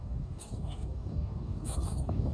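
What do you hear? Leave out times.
Wind buffeting the microphone: a heavy, gusting low rumble.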